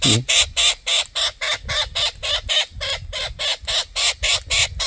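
Young Australian king parrot begging: a fast, unbroken run of short, even calls, about five a second, really loud. It is a juvenile's food call, asking its parents to feed it.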